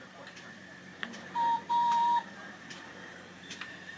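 GWR pannier tank 0-6-0 steam locomotive sounding its whistle: two blasts on one clear high note, a short toot and then a longer one.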